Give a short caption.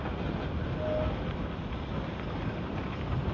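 Steam train of NZR Ab class locomotive 795 and its carriages rolling past, wheels clicking over the rail joints.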